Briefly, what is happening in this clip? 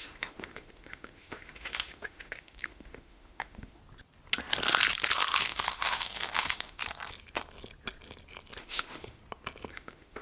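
Plastic bag of dried chili peppers crinkling and crackling as it is handled and opened.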